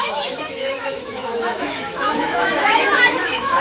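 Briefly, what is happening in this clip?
Several people talking over one another in a lively group.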